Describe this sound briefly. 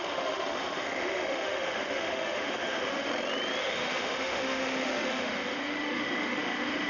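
Variable-speed jigsaw with a thin scrolling blade cutting a curve through a wooden board.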